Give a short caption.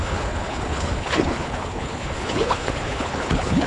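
Shallow stream water running steadily.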